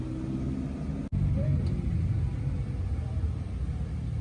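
BMW M2's straight-six engine rumbling deeply at low revs as the car rolls slowly. There is a sudden brief dropout about a second in, after which the low rumble comes back louder.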